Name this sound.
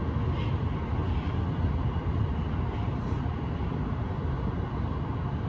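subway train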